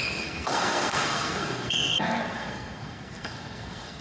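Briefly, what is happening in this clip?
Badminton rackets striking a shuttlecock during a rally.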